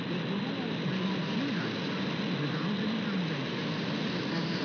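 Shortwave AM broadcast on 5925 kHz received on an RTL-SDR V3 with a W6LVP loop antenna: a steady hiss of static with a faint talking voice underneath.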